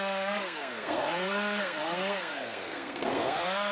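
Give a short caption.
Small two-stroke top-handle chainsaw, a Holzfforma G111 (a Chinese clone of the Stihl MS200T), being revved.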